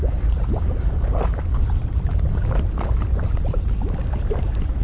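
Gentle waves lapping and splashing against a concrete seawall, with faint scattered splashes over a steady low wind rumble on the microphone.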